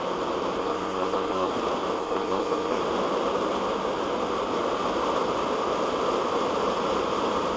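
Car driving at speed, heard through a dashcam microphone inside the cabin: a steady rush of road and wind noise with a faint low, steady drone underneath.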